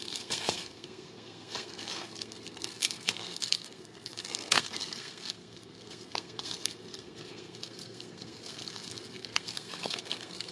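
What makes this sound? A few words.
plastic packaging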